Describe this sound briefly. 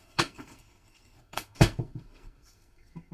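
Electric pedestal fan running with a low motor hum.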